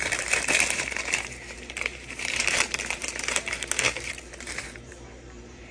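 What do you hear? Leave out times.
Small clear plastic bag crinkling as it is handled and worked open, in three bouts of rustling.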